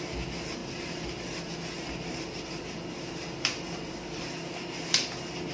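Steel wool rubbing over the chrome spout of a kitchen mixer tap, a faint scratchy scrubbing, with two sharp clicks a second and a half apart, near the middle and toward the end. A steady low hum runs underneath.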